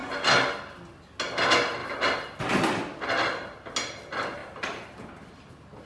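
Stainless-steel sieve stack and clamping hardware of a laboratory sieve shaker clanking as it is handled and clamped shut: a run of irregular metallic knocks with short ringing that die away after about five seconds.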